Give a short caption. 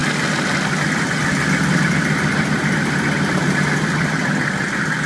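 Vehicle engine running steadily at low speed.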